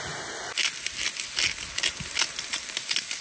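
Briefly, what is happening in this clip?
Chopped vegetables sizzling and frying in a wide, shallow steel pan over charcoal, with a metal spatula scraping and clicking against the pan as they are stirred.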